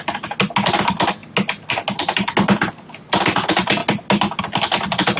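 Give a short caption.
Typing on a computer keyboard: rapid key clicks in runs, broken by a few short pauses.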